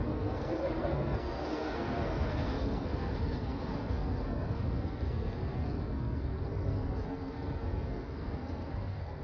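Steady, noisy rumble of a ride in an open golf cart rolling along paving, with no distinct engine note.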